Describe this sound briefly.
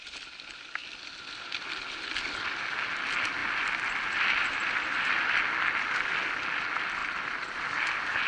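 Electric bike riding along a dirt forest track: steady tyre noise with frequent small rattles and knocks from the bike over the bumps.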